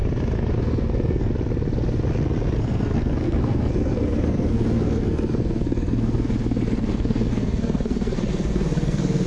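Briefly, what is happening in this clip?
Formation of helicopters, two Sikorsky VH-3D Sea Kings and two EC145s, flying past: steady rotor and turbine noise with a high turbine whine, its pitch sliding down and back up as the aircraft pass.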